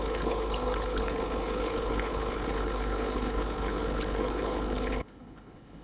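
Espresso machine pump running with a steady, loud mechanical hum while a shot pours, cutting off suddenly about four and a half seconds in and leaving only faint background noise.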